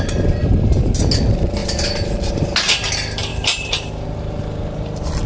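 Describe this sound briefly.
Metal parts of a steel greenhouse truss clinking and knocking during assembly, over a heavy low rumble.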